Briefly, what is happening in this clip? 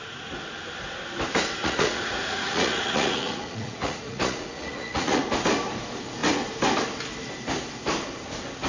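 Electric commuter train rolling past at low speed.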